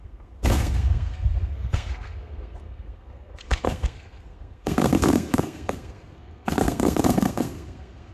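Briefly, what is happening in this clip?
Daytime aerial fireworks.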